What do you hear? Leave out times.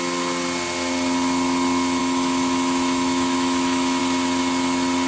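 CNC milling machine chamfering the edge of a metal clamp.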